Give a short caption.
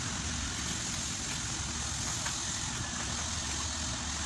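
Steady low drone of running machinery, with a few faint metal clicks as a screwdriver works the valve locks onto the valve springs of the cylinder head.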